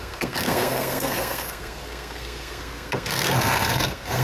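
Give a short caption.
Cordless electric ratchet running in about four short bursts, spinning out 10 mm bolts from a car's rear hatch.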